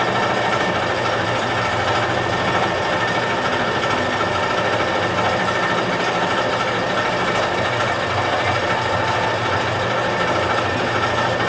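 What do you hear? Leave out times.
Embroidery machine stitching steadily, a constant mechanical running with no pauses.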